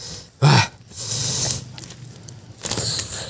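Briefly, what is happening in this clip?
Jackfruit being eaten: irregular chewing and mouth sounds with breaths.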